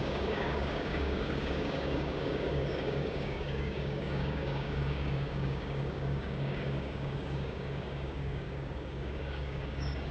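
Diesel engines of a convoy of locomotives (Class 52 D1015, Class 37 37219, Class 40 40106 and Class 50 50007) running under power with a steady low drone that slowly fades as the train draws away. Faint bird chirps sound now and then.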